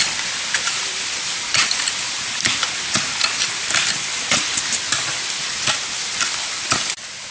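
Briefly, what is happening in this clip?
Knife blade scraping bamboo in quick, irregular strokes, shaving off fine fibres, with scratchy clicks throughout.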